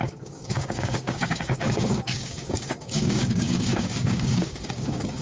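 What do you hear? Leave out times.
Kitchen knife blade being stroked over and over across a whetstone: a rapid run of short scraping strokes.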